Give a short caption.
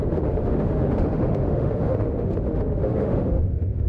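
Loud, steady rush of wind and rain over a motorcycle-mounted camera riding fast through a downpour, with raindrops ticking on the camera housing and spray hissing off the wet road.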